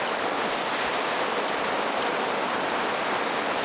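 Heavy thunderstorm rain pouring down in a steady, dense hiss.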